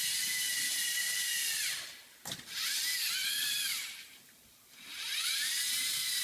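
Electric motors and gears of a tracked LEGO Mindstorms robot whining as it drives, in three runs, each rising in pitch as the motors speed up and falling as they slow to a stop. A short click comes between the first two runs.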